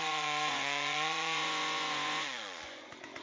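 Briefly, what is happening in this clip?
Stihl MS 194T top-handle chainsaw, a small two-stroke, cutting tree limbs.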